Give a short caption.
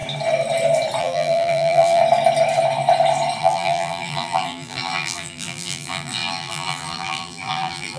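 Water from a wall tap running into a plastic bucket.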